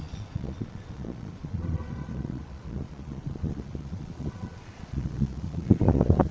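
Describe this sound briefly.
Wind buffeting a handheld phone's microphone in irregular gusts over the steady sound of city street traffic.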